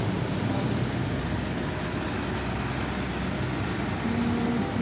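Bulk powder tanker truck's diesel engine and tyres as it drives past on a road, a steady road-traffic noise with a faint tone rising near the end.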